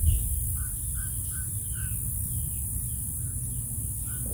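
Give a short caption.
Birds calling in short, scattered chirps over a steady low rumble.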